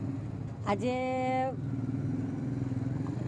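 A motor vehicle engine running steadily close by, with one loud, flat-pitched horn blast lasting under a second about half a second in.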